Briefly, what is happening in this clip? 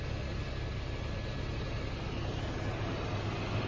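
Helicopter engine and rotors heard from inside the cabin in flight: a steady, loud, unbroken noise, heaviest in the low end.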